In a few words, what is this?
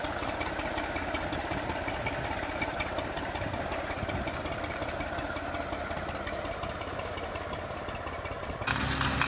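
tractor engine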